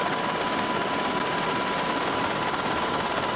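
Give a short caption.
UH-60 Black Hawk helicopter in flight, heard from inside the cabin: a loud, steady rotor and turbine drone with a constant whine and a fast, regular beat.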